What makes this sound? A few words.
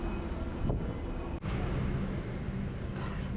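airplane cabin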